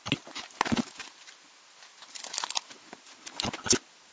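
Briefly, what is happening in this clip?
Paper backing on adhesive foam pads crackling and tearing as it is peeled and the pads are handled, in a few short spells of rustling clicks.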